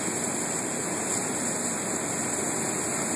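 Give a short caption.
Steady rushing hiss of fire hose streams spraying water fog onto a burning propane tank, mixed with the rush of the propane flame.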